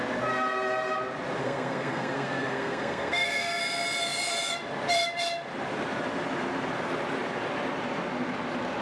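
Passenger coaches of a diesel-hauled special train rolling past at speed, a steady rumble of wheels on rail. A diesel locomotive's horn sounds a shorter note near the start, then a long blast about three seconds in and two short toots right after it, the loudest sounds.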